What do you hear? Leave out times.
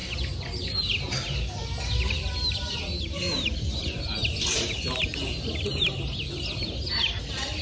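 Young chickens foraging.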